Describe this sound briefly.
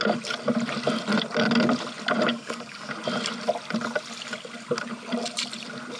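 Water splashing and slapping against a kayak's hull, with paddle strokes in choppy water: irregular splashes, some louder than others.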